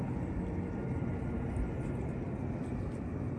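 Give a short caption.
Steady low rumble of distant city traffic, with a faint engine hum underneath.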